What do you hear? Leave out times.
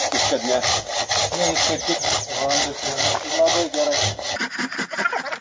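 A hand saw cutting through a fallen tree trunk, with steady back-and-forth strokes of the blade rasping in the wood.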